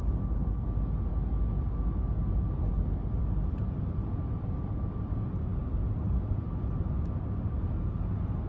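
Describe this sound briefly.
Steady road and engine rumble heard from inside a moving car, with a thin steady whine over it; no firework bangs stand out.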